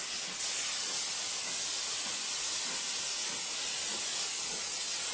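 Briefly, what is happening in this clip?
Two steam locomotives, BR Standard Class 4 2-6-0 No. 76079 and LMS Stanier Black Five 4-6-0 No. 45407, moving slowly past at close range with a steady, loud hiss of steam escaping from the cylinders.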